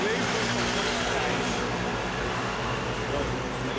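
Street ambience: a steady wash of road traffic with a vehicle engine running, and voices of people talking.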